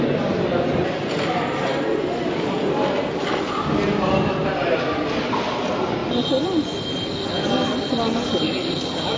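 Indistinct chatter of many people talking at once in a large indoor hall. About six seconds in, a steady high-pitched whine comes in and holds.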